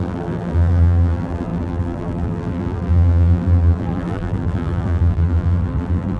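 Loud, steady highway traffic noise with a low engine rumble; it cuts off abruptly near the end.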